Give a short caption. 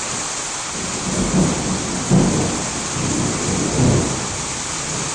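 Rain of a thunderstorm falling steadily.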